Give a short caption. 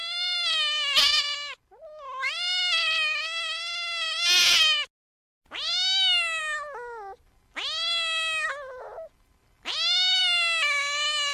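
A cat yowling angrily over and over.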